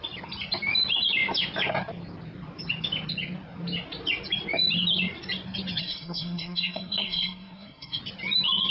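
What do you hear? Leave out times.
Birds chirping in short clusters of high calls throughout, with a few light knocks here and there.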